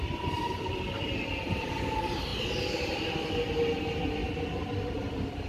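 X'Trapolis 100 electric train pulling in along the platform: a steady rumble of wheels and running gear, with a motor whine that falls slowly in pitch as it slows, and a brief high squeal about two and a half seconds in.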